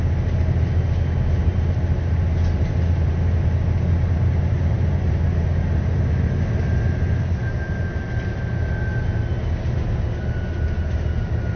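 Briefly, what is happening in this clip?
ADL Enviro 400 MMC double-decker bus running at speed, heard from inside the upper deck.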